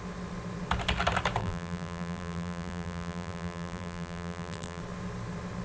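Typing on a computer keyboard: a quick run of keystrokes about half a second in, then two faint clicks later on, over a steady low electrical hum.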